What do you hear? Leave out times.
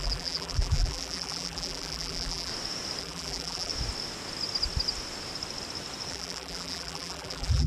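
Insects chirping steadily in a high, narrow band.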